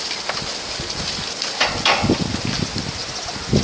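Cattle hooves thudding and shuffling on the loose dirt of a stock pen, with a few sharper knocks about two seconds in and irregular low thuds after.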